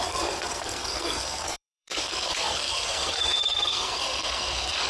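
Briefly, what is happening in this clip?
Stick arc welding: a coated electrode crackling and sizzling steadily as a repair weld is laid onto a steel chain roller.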